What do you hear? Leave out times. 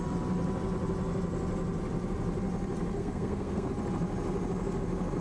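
Eurocopter AS350 B3 helicopter's Turbomeca Arriel 2 turboshaft engine and rotor running, heard inside the cabin: a steady high turbine whine over a dense rumble.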